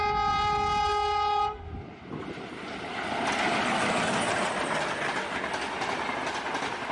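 Indian Railways passenger train hauled by diesel locomotives: one long horn blast of about two seconds that cuts off abruptly. The train then rushes past at speed, its wheels clattering over the rail joints, loudest a couple of seconds later.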